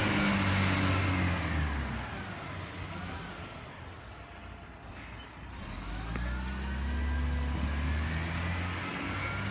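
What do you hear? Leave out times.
Side-loader garbage truck's diesel engine pulling away.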